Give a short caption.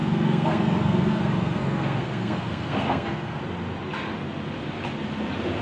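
A shovel scraping and slapping through thick wet mud on a hard floor, in several separate strokes.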